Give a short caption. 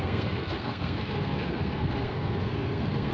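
Small two-wheeler engine running steadily while the bike is ridden, with a low even hum and road and wind noise.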